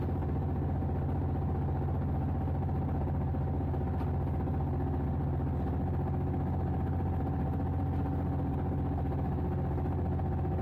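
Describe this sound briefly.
Diesel-electric EURO 3200 locomotive running at a steady pace, heard from its cab.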